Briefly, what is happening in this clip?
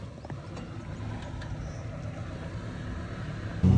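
Maruti Gypsy's petrol engine working under load on an off-road climb, running steadily.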